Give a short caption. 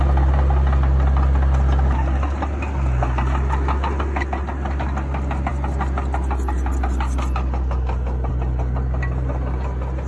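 Heavy diesel engine of a bulldozer running hard, with a rapid mechanical clatter over a steady low drone.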